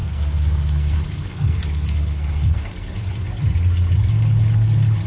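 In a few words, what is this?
water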